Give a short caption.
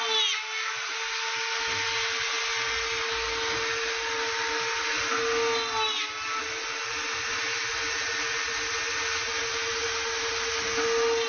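Homemade CNC router running, its blue rotary-tool spindle giving a steady high-pitched whine over a dense hiss. Short pitch sweeps.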